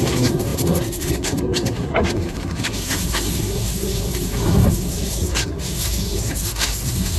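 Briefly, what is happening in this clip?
Paintbrush bristles and wiping scratching over a wooden tabletop as stain is spread on it.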